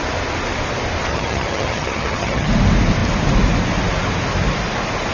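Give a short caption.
Heavy rain falling steadily, with rolling thunder rumbling low several times.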